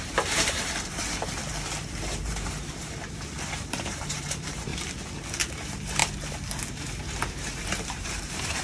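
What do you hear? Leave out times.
A goat biting and chewing loquat leaves off a branch: leaves rustling and tearing, with scattered sharp snaps and crunches.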